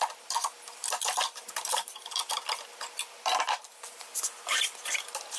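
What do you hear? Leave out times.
Sharp metallic clinks and knocks as the carrier and ring gear of a Ford 8.8-inch IRS differential are worked loose and lifted out of the cast housing.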